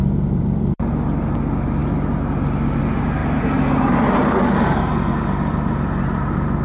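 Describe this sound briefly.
Case IH STX 375 tractor's Cummins 15-litre six-cylinder diesel running steadily under load as it pulls a disc harrow through the field.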